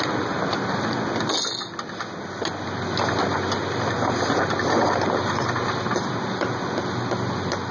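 Scattered light clicks and taps at uneven intervals, with a brief rustle of hiss about one and a half seconds in.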